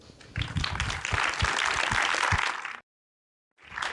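Audience applauding, building up about half a second in and then cut off suddenly at about three seconds, leaving a second of dead silence.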